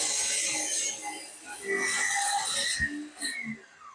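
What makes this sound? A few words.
miter saw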